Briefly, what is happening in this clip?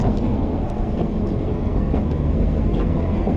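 Two Ducati V4 motorcycles idling with a steady low rumble.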